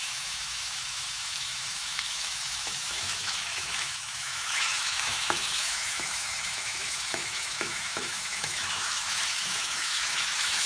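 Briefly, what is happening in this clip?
Pork belly pieces and onion sizzling in oil in a wok, stirred with a spatula that scrapes and clicks against the pan.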